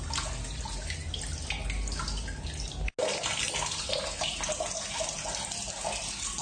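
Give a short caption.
Water running from a wall tap into a rubber balloon held on the spout and splashing into a bucket below, a steady rushing noise.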